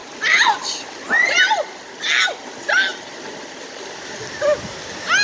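Shallow, rocky river rapids running with a steady rush of water. Several short, high shouts or squeals of voices ring out over it during the first half and again near the end.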